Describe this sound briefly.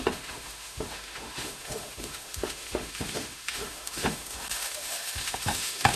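Vegetable-and-egg fried rice sizzling in a nonstick frying pan while a silicone spatula stirs it, with frequent quick taps and scrapes against the pan as the egg is broken up and cooked through.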